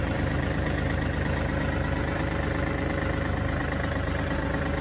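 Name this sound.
tractor engine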